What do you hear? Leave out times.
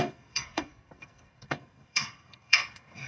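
Metal hand tools at work on spark plug removal.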